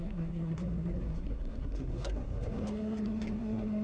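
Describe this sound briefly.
Loud in-car sound of a Toyota Corolla KE55 rally car at stage pace, its engine revving hard, the pitch climbing and dropping again and again with gear changes and lifts.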